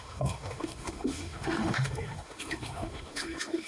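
Momo dumplings being eaten close to the microphone: irregular wet chewing, sips and mouth sounds, with light clicks of chopsticks and steel cups.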